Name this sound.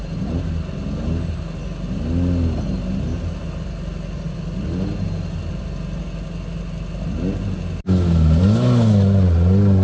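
car engine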